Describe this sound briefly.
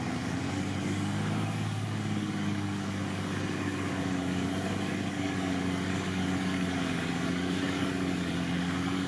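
Mercedes-Benz Unimog truck engine pulling through a muddy water ford, working under load.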